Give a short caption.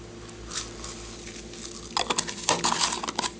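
Lid of a small plastic jar being twisted off.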